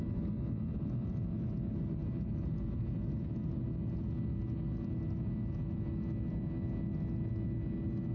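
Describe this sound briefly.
Cabin noise of a Boeing 737-800 rolling on the ground.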